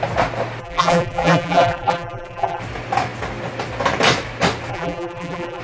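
Irregular clicks and rustles of electrical wires being handled and spliced inside a plastic junction box, over a steady low hum.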